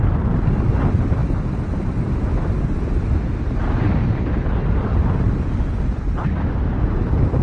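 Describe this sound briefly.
Airflow of a paraglider in flight buffeting the camera's microphone: loud, steady wind noise, heaviest in the low end.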